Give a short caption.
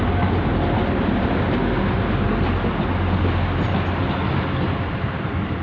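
Transport for Wales Class 175 diesel multiple unit running slowly into the platform: a steady low diesel engine hum under an even rolling rail noise.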